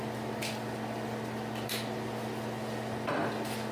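A bent steel bar set down on a table: one short knock about three seconds in, after a faint click, over a steady low hum.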